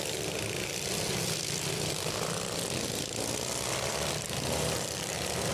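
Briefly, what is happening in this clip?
Several racing lawn mowers' small engines running hard at once, their pitches rising and falling as the mowers speed up and slow down around the track.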